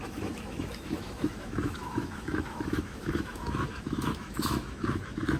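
Puppies play-growling in a quick run of short grunts, about two to three a second, as they wrestle roughly.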